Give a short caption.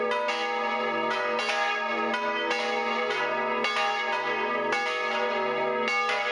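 Full peal of three swinging church bells tuned D#, G# and B (one cast in 1508, one in 1925 by Böhler, one in 1952 by Oberascher), heard up close in the belfry.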